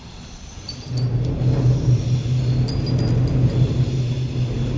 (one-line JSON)
{"description": "broken glass in railway tunnel", "latitude": "53.56", "longitude": "9.96", "altitude": "14", "timezone": "Europe/Berlin"}